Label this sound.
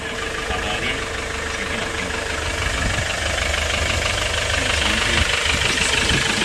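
truck engine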